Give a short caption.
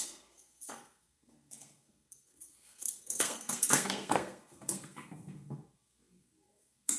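Hand tools working the wiring at an electrical outlet.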